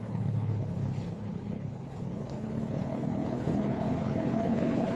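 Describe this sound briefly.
Motor traffic on the road, cars and motorcycles, with engines that swell as they pass and fade away.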